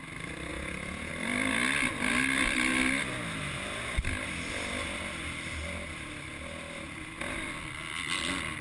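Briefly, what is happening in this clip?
Motocross dirt bike engine heard from on board, revving up and down as the rider works the throttle and gears.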